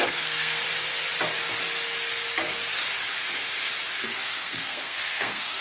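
Karela (bitter gourd) and onion masala sizzling in a non-stick wok, with a little water just added. A wooden spatula stirs and scrapes through it, making a short knock against the pan about once a second.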